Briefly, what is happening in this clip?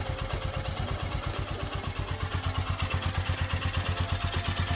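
Royal Enfield Meteor 350's single-cylinder engine idling steadily with an even pulsing beat, just after starting. It is running to circulate fresh oil after an oil and filter change.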